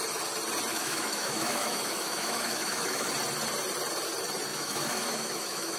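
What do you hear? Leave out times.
Electric hand blender with a whisk attachment running steadily at one speed, whipping eggs, milk and hot water into foam in a plastic bowl. Its motor gives an even whirr with a steady high whine.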